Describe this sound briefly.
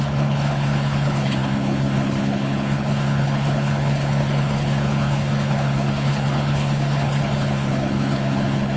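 Terramite T9 backhoe loader's Perkins diesel engine running at a steady speed, with a few light knocks over the engine sound.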